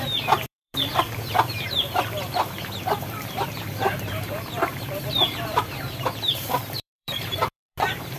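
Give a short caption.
Chickens clucking, with many short calls one after another over a steady low hum.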